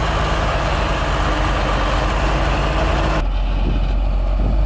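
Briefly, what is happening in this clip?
Heavy diesel construction machinery running steadily, a deep engine sound.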